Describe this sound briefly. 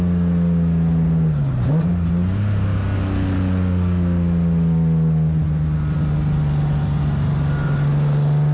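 BMW E36 race car's engine heard from on board in the cockpit.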